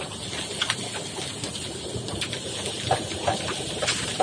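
Pork belly crackling and popping over a charcoal fire, with short irregular pops and clicks and the metal tongs tapping the wire grill as the pieces are turned.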